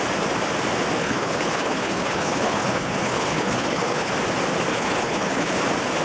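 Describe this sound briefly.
Steady rush of flowing water at a dam, an even hiss-like roar with no breaks.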